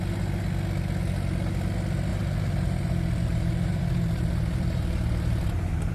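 Tractor engine running steadily with a deep, even note.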